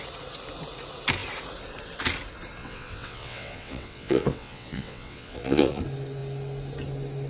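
A laptop keyboard being peeled and pried off its plastic palmrest gives a few sharp cracks and snaps as the heat-softened plastic rivets holding it give way. A steady low hum starts about five and a half seconds in.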